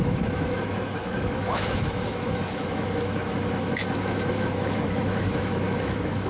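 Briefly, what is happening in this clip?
A small boat running slowly on calm water: a steady low motor hum with water washing at the hull, and a few short, sharp clicks.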